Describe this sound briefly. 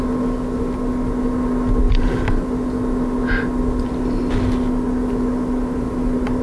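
A steady hum with a constant low tone and a fainter higher one, with scattered faint clicks and taps over it.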